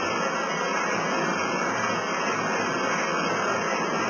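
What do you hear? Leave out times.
A frame sawmill in full operation, its saw frame, drive belts and shafting all running as a log is cut.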